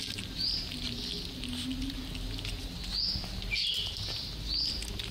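Several kittens eating off concrete: quick, soft clicking and crunching of chewing. Short high-pitched chirps sound over it roughly once a second, the loudest just before the four-second mark.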